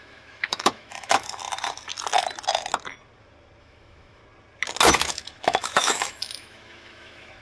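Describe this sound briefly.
Car tyre rolling over and crushing small objects on asphalt: a string of separate cracks, snaps and crunches.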